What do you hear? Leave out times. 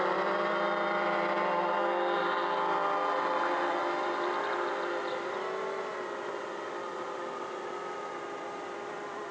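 Ideafly MARS 350 GPS quadcopter's motors and propellers spinning up.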